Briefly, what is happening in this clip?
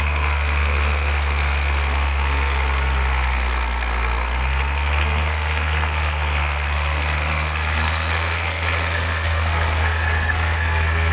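Heavy Hyundai logging truck's diesel engine running steadily with a deep drone.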